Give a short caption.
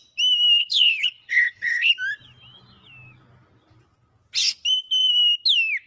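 Oriental magpie-robin singing.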